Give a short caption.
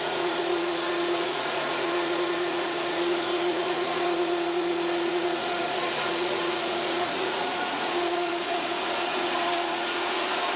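CNC router machinery running with a steady electric whine over a hiss.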